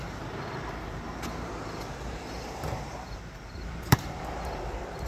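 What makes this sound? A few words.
impacts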